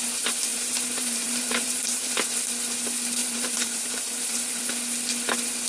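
Chicken thighs frying in olive oil in a pan, sizzling faintly with scattered small crackles. A faint steady hum runs underneath.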